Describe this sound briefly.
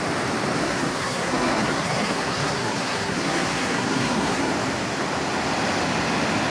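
Sea surf washing and breaking against a rocky shore, with wind on the microphone.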